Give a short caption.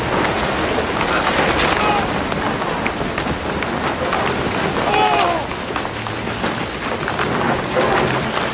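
Aftermath of a quarry blast: a steady, dense noise of rock debris falling and dust settling, with a few short voice-like cries.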